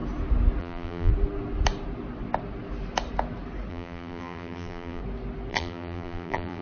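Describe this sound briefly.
Push buttons on a handheld Mach3 CNC pendant (MPG control box) clicking as a thumb presses them: short, sharp clicks at irregular intervals, some in quick pairs, over a steady low hum.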